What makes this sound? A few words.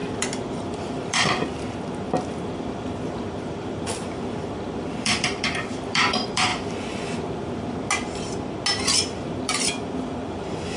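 cutlery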